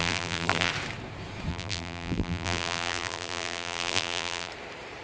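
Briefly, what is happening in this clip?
Thin plastic bag around a pack of toilet paper rolls crinkling and rustling in irregular bursts, with sharp crackles, as a hand squeezes and pulls at it.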